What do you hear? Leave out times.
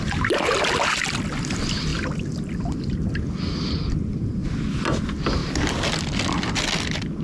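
Light water sloshing and lapping around a kayak.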